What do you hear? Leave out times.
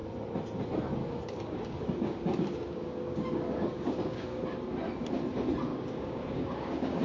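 Motor car of a JR West 115 series electric train heard from inside the cabin: its DC traction motors whine, the pitch rising slowly as the train gathers speed, over the running rumble and the clack of wheels on rail joints.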